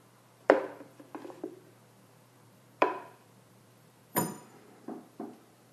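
A spoon knocking and scraping against a blender jug and a drinking glass as thick chocolate mousse is scooped from the jug into the glass. The knocks are quiet and separate, about seven in all, and the loudest, about four seconds in, has a brief ringing clink.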